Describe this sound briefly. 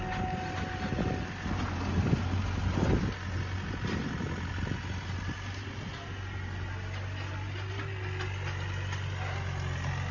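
A motor idling with a steady low hum.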